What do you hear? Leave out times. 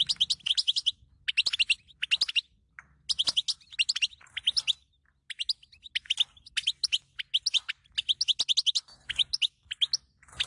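European goldfinch twittering.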